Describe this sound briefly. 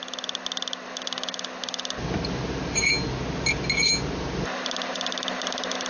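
Small hammer tapping a pure 24k gold band on a steel ring mandrel to work-harden it: light metallic taps, each with a short high ring.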